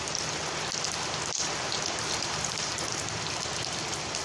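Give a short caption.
Heavy rain falling on wet stone paving: a steady hiss dotted with many sharp splashes of single drops.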